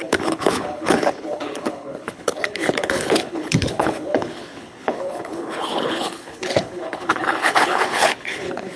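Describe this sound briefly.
Hands opening and handling a cardboard trading-card box and its foam-lined insert: an irregular run of knocks, scrapes and rustles.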